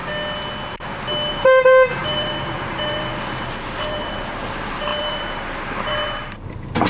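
2005 Volkswagen Passat, engine idling: a short high warning chime repeats about every three-quarters of a second, and the horn sounds once, briefly, about one and a half seconds in. Near the end a power window motor starts to run.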